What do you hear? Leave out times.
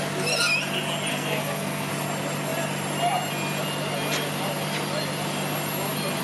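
Steady low drone of a fire engine's motor and pump running at a fire scene, with voices in the background.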